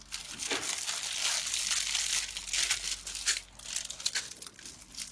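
Clear plastic wrapping crinkling as hands pull it open, then small plastic bags of toy building bricks rustling as they are handled, with many sharp clicks.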